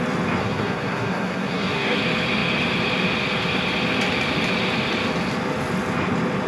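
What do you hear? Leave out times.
HMT Stallion 100 SU CNC lathe running a turning cycle with coolant flowing: a steady machine and coolant noise.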